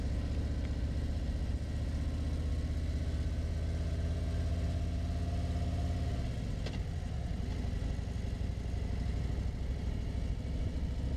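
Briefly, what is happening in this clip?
Touring motorcycle engine running steadily while riding.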